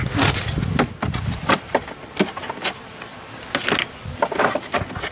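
Wooden beehive frames knocking and clicking against each other and the hive box as they are lifted and handled: a run of sharp irregular knocks.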